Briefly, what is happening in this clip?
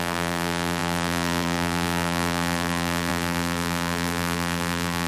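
Eliet Snowbob 9018T snow blower's engine running steadily under load as it clears and throws snow.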